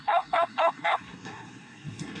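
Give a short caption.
Turkey call sounding raspy hen yelps.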